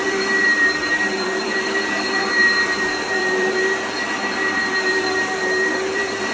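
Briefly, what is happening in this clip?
Oreck XL upright vacuum cleaner running steadily with a high whine as it is pushed back and forth over carpet, with a crunchy sound from the carpet.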